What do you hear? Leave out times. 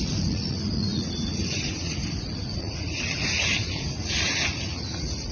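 Steady, high-pitched drone of insects singing in the surrounding vegetation, over soft outdoor background noise.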